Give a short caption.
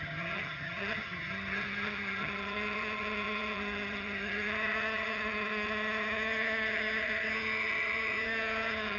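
Snowmobile engine running under changing throttle while riding on snow, its pitch rising and falling again and again, with a steady rush of track and snow noise beneath it.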